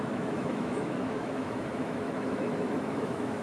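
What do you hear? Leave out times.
Thurbo Stadler GTW electric multiple unit rolling past: steady rumble of wheels on rail with a low, even hum from the running gear.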